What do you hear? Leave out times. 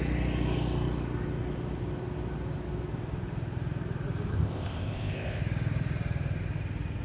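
Road traffic: motor vehicles pass one after another, about four of them, each swelling and fading over a steady low engine rumble.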